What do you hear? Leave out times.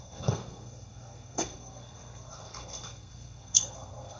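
Handling noises on an espresso machine's panels and parts: a handful of separate clicks and knocks.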